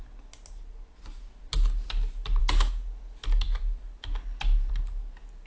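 Typing on a computer keyboard: irregular runs of key clicks, starting about one and a half seconds in, with dull low thuds under the louder strokes.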